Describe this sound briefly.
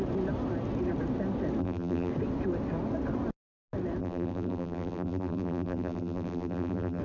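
Steady road and engine noise heard from inside a car driving on a wet highway, with faint, indistinct voices underneath.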